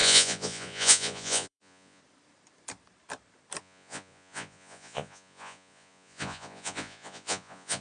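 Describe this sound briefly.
Hands pressing and squeezing slime.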